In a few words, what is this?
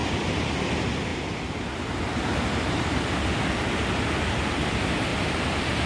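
waterfall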